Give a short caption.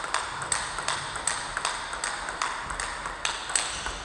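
Table tennis rally.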